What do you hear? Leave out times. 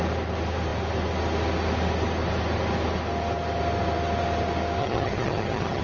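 Saab 340 cockpit noise in flight: its twin General Electric CT7 turboprops and propellers make a loud, steady, deep drone.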